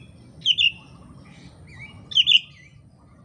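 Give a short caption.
Oriental magpie-robin singing.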